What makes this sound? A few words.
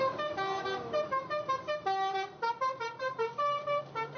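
bus horn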